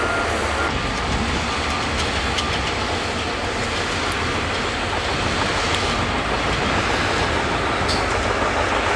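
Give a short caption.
Shantui crawler bulldozer's diesel engine running steadily under load as it pushes soil, with a strong low drone and the clatter of its steel tracks.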